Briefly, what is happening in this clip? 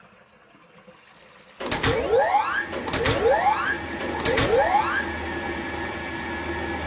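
Water rushing through a pipe.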